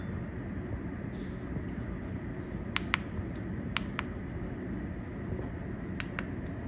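Three pairs of faint sharp clicks of buttons being pressed, over a steady low hum.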